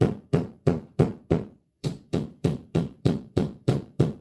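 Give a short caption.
Small hammer tapping a thin wooden board into place against a wooden bookcase side.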